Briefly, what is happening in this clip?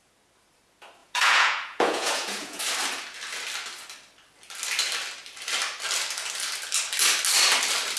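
Clear plastic parts bag crinkling and crackling as it is handled and opened, in irregular bursts, each starting with a sharp crackle.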